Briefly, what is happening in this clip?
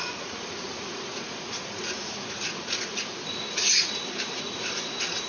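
Steel spoon scraping and pressing mustard paste against the mesh of a small tea strainer, leaving the gritty husks behind.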